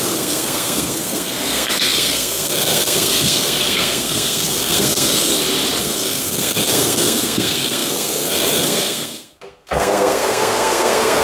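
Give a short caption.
Shampoo and oxygen-booster cleaning solution sprayed onto a soaked rug: a steady hissing spray of liquid that swells now and then.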